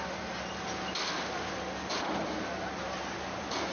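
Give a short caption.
Lake water and wind rushing steadily, with five sharp, irregular slaps of waves breaking against the shore.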